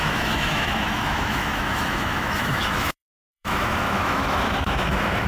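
Steady road and wind noise of a car driving along. The sound cuts out completely for about half a second a little past halfway.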